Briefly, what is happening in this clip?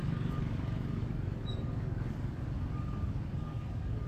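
Steady low rumble of street traffic, with motor scooters passing close by.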